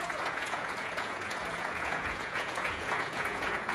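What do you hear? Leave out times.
A roomful of seated dinner guests applauding: dense, steady clapping.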